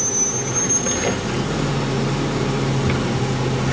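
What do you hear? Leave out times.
McNeilus M/A automated side-loader garbage truck on a Freightliner Condor chassis.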